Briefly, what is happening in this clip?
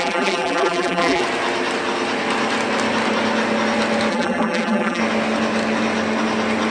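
O-scale model train locomotives running on track: a steady whir of motors and gears with their pitch drifting slightly, over the rolling and clicking of wheels on the rails.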